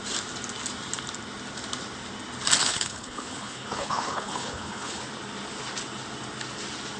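Plastic bread-bag packaging rustling briefly about three seconds in, with a softer rustle a second later, over a steady low hum of background machinery.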